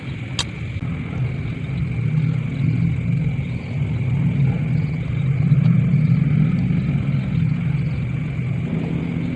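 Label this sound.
forge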